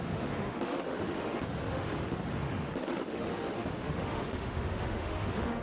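Aerial firework shells bursting in quick succession: sharp bangs roughly every three-quarters of a second over a continuous din of further explosions.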